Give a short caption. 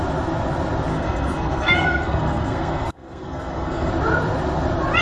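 Domestic cat meowing.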